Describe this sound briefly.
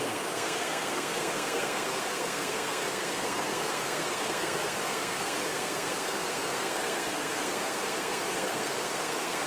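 Waterfall cascading over rock ledges: a steady, unbroken rush of falling water.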